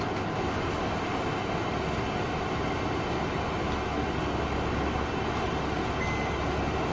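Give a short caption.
Inside a 2002 MCI D4000 coach under way: its Detroit Diesel Series 60 engine running with steady road and tyre noise in the cabin.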